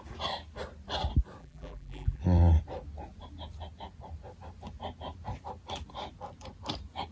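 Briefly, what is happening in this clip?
A person's voice making quick, rhythmic panting animal noises.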